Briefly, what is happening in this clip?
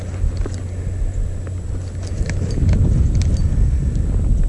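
Wind buffeting the microphone in an uneven low rumble, with scattered light clicks and knocks from a spinning rod and reel being worked.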